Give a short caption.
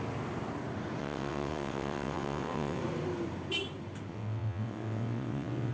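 Steady road noise of travelling at speed on a wet road: tyre rush with a motor vehicle engine running underneath, its pitch wandering slightly.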